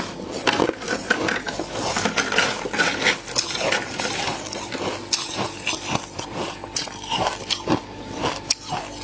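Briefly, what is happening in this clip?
Gloved fingers pressing into and scraping thick, fluffy frost crystals off a freezer wall: dense crunching and crackling.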